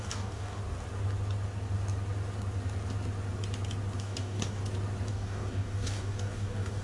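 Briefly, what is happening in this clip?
Panasonic NA-V10FX2LVT 10 kg inverter front-load washing machine in its spin cycle: a steady low hum of the spinning drum with scattered light ticks.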